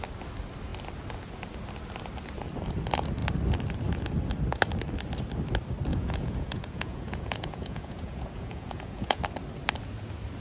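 Sticks burning in a small stainless steel wood stove: the fire crackles and pops with many sharp snaps, thickest through the middle, over a steady low rumble of the flames.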